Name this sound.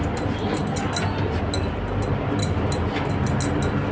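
dough handling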